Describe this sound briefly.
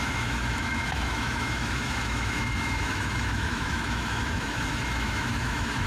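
Steady low hum of a running motor, like an engine idling.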